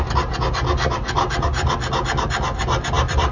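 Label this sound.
scratch-off ticket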